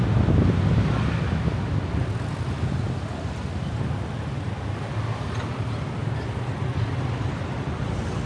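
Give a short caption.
Steady road and traffic noise of a car driving through city streets.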